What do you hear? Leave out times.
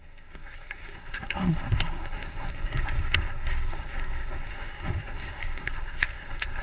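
Underwater sound just after a rubber-band speargun shot.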